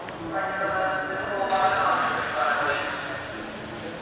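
A person's voice speaking, fainter than the commentary around it.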